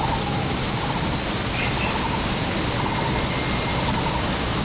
綠屋民宿, 桃米里 Puli Township - Hot weather
Hot weather, Cicadas sound, Bird calls, Dogs barking
Zoom H2n MS+XY
Nantou County, Taiwan, 10 June 2015